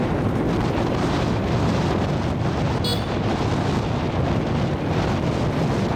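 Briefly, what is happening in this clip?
Wind buffeting the microphone over the steady running of a motorcycle during a ride through town streets.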